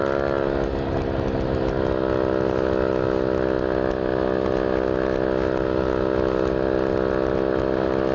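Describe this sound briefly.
Yamaha Y15ZR 150cc single-cylinder four-stroke engine running through a YYPANG SD3 aftermarket exhaust while riding.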